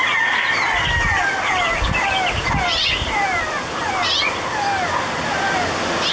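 Songbirds chirping: many short, overlapping whistled notes, each sliding down in pitch, with a few higher chirps. A low rumble comes in briefly between a half and two and a half seconds in.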